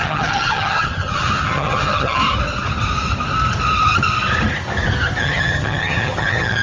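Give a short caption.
Roller coaster train running on its steel track: a steady low rumble with high, wavering wheel squeal as it takes the curves.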